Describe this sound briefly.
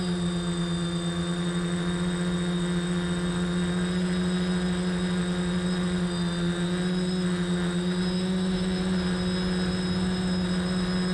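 The electric motors and propellers of a custom-built quadcopter running in flight, picked up by the camera on its frame. A steady buzz with a thin high whine above it.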